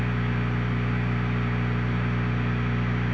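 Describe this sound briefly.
Steady low electrical hum, several fixed tones together, with a soft even hiss above it, unchanging throughout.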